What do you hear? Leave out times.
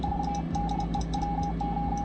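Morse code (CW) sidetone from a ham transceiver, a mid-pitched beep keyed on and off in a steady repeating pattern while it transmits into a linear amplifier at about a kilowatt. A few sharp clicks break the keying, and a steady low hum runs underneath.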